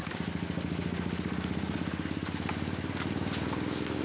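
A small engine running steadily close by, with a rapid, even pulse, and scattered light clicks and rustles over it.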